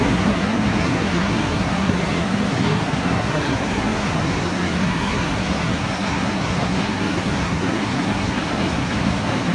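Steady rushing noise of a large waterfall and the river rapids below it, with a low rumble underneath.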